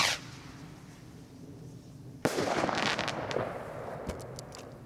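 A firework rocket launches with a short whoosh that falls quickly in pitch, then about two and a half seconds later bursts with a sharp bang that echoes away, followed by a few faint crackles.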